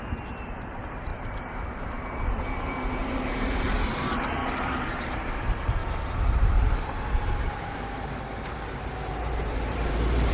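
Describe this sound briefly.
Street traffic: motor vehicles passing.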